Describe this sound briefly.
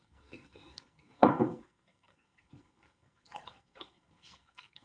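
A person eating pizza: close-up chewing.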